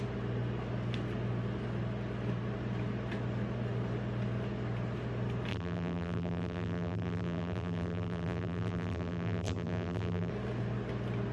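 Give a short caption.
Metal spatulas scraping and spreading ice-cream base on a steel cold plate.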